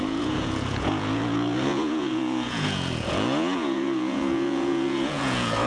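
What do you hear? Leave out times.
Dirt bike engine revving as it is ridden hard around a motocross track, heard from a helmet-mounted camera.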